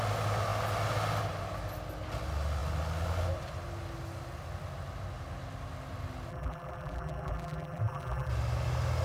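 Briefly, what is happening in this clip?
Heavy diesel engine of earth-moving machinery running under changing load.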